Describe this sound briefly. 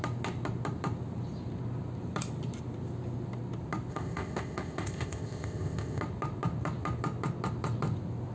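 Socket ratchet wrench clicking in runs of rapid metallic clicks with short pauses between, as it tightens the bolts that hold the brass pump head of a pressure washer. A steady low hum runs underneath.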